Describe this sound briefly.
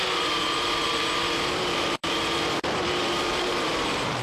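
Electric motors and propellers of an eight-rotor multicopter whining in flight, several tones wavering up and down together as the motor speeds shift.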